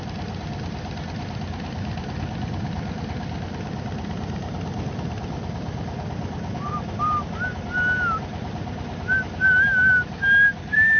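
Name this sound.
whistling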